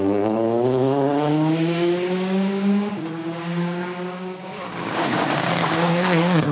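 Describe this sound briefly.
Rally car engines at speed, revving up and falling back through the gears over and over.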